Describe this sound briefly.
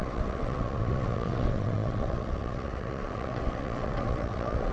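Steady rush of road traffic driving past close by on the bridge roadway.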